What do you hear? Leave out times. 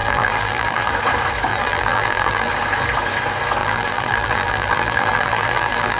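Karaage (Japanese fried chicken) deep-frying in a pot of oil: a steady sizzle with fine crackling.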